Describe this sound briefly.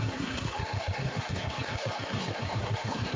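Rice combine harvester's engine running with a regular low throb while it cuts.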